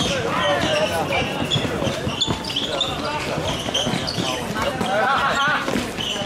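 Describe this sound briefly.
Floorball play: plastic sticks clacking on the ball and the court, the ball knocking on the floor tiles and boards, and players' footsteps. Players shout and call throughout.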